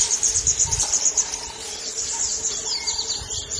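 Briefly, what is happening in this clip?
Wild birds calling with short chirps over a faint insect drone.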